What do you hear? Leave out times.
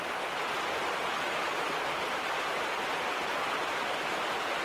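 River water rushing over rapids: a steady rush of white water.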